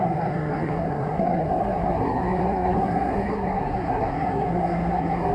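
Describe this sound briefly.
Go-kart heard from onboard while lapping an indoor track: the motor runs continuously.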